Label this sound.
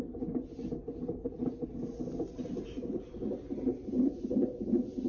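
fetal heart monitor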